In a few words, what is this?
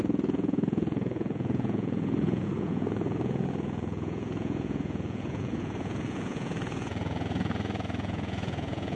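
engine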